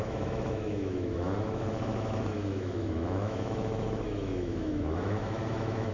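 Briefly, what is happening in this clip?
Motorcycle engine revved hard in a tunnel. The pitch jumps up sharply and sags back again and again, over a constant low engine rumble.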